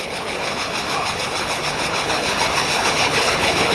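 Horizontal firework wheel spinning, its drivers giving a steady hissing rush of sparks that pulses evenly as it turns.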